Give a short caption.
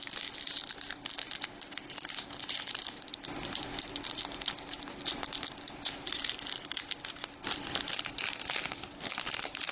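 Shiny foil wrapper of a 1992 Donruss baseball card pack being torn open and crinkled in the hands: a dense, irregular run of crackles and rips.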